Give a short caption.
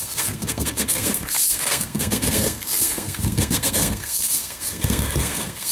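Oil filter cutter's wheel scraping around the steel can of a Purolator L10111 oil filter as the filter is turned by hand against it, in uneven repeated rasps.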